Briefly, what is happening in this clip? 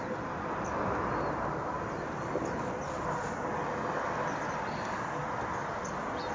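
Small birds chirping in short high calls over a steady background hiss.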